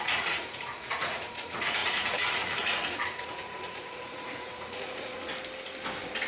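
Chain-drive garage door opener running, its chain and trolley pulling the sectional door open along the rail: a steady motor hum with the rattle of the chain.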